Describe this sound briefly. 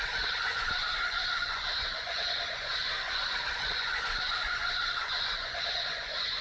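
Bush ambience.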